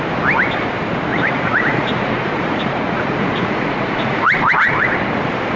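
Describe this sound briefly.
Frogs calling at night.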